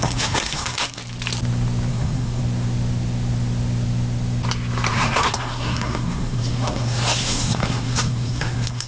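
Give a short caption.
Plastic packaging of a washing machine cleaner crinkling and tearing as it is handled and opened, in irregular rustles and crackles over a steady low hum.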